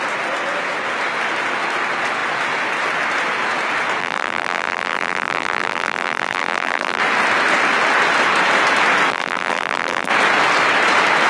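Large audience giving a standing ovation: dense, sustained applause that swells louder about halfway through.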